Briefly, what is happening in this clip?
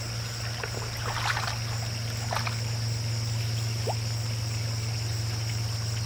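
Water splashing and sloshing as a Bernese Mountain Dog wades in a shallow stream.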